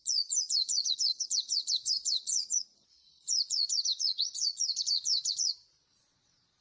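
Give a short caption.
Pleci (white-eye) singing.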